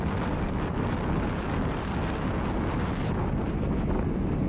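Steady wind noise buffeting the microphone of a phone carried on a moving motorcycle.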